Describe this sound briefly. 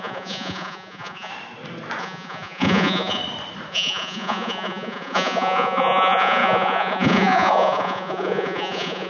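Table tennis ball clicking back and forth off bats and table in rallies: short sharp ticks, some with a brief high ping, with gaps between points.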